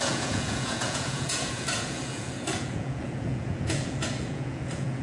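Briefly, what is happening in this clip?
Repeated metal clanks and knocks of a cooking utensil working against metal cookware, irregular and frequent, over the steady low hum of a commercial kitchen exhaust hood.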